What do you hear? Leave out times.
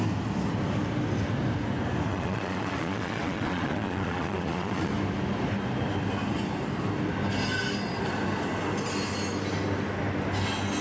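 Double-stack intermodal well cars rolling past: a steady, loud rumble and clatter of steel wheels on the rails, with some wheel squeal.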